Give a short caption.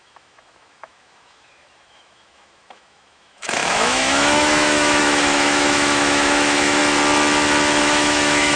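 OS FS-95V four-stroke glow model aircraft engine turning a 14x6 propeller on its first run after a rebuild.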